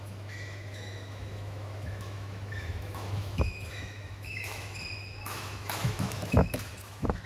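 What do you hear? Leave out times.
Badminton rally in a large indoor hall: sharp racket strikes on the shuttlecock.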